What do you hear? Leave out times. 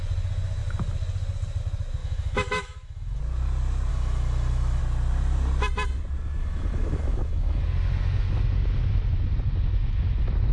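Honda ADV 150 scooter's single-cylinder engine running and pulling away.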